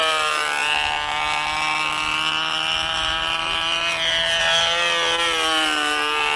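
A machine's drone with many overtones, its pitch sagging about half a second in, holding steady, then rising and sagging again near the end.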